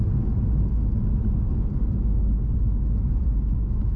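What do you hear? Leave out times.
Cabin noise inside a Boeing 737-800 rolling along the runway just after landing: a loud, steady low rumble from its CFM56 jet engines and the aircraft moving on the ground.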